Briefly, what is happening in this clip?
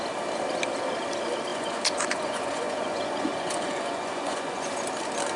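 A few scattered light clicks of small parts being handled at a lawn mower's carburetor and throttle linkage, over a steady background noise.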